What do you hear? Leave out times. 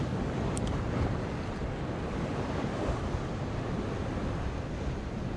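Ocean surf breaking and churning against the rocks just below, swelling and easing as each wave washes in, with wind buffeting the microphone.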